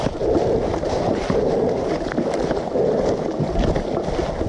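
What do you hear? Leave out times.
Footsteps walking on a trail of dry leaves and stones, with irregular low thumps from the handheld camera and a loud, steady rushing noise throughout.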